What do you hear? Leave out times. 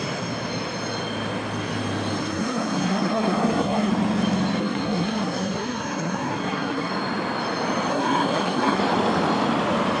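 Two coupled Class 220 Voyager diesel-electric trains pulling out, their wheels squealing on the curved track with several steady high-pitched tones over a rumble.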